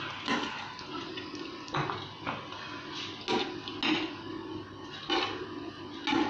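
Metal spoon knocking and scraping against a cooking pan while potato masala is scraped out onto a serving plate: about seven sharp clinks, spaced irregularly.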